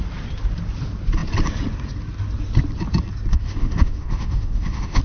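Irregular knocks, scuffs and clicks of handling and moving about, over a low steady rumble, with one sharp click near the end.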